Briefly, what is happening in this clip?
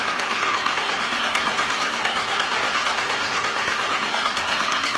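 Homemade power hammer running on its test run, its hammer striking in a fast, steady, even run of strokes.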